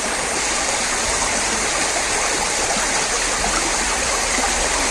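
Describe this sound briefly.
Shallow creek water running steadily over stones.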